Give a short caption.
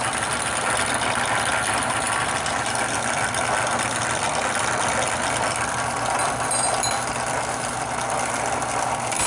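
Bench drill press running with a steady motor hum.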